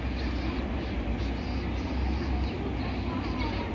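Outdoor street ambience: a steady low rumble with an even hiss over it, with no single event standing out.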